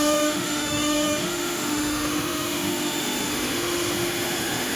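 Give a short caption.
Makita compact router spindle on a CNC machine running steadily as it mills 1/2-inch MDF, giving one constant whine over the hiss of cutting and of dust-collection suction through the brush dust shoe.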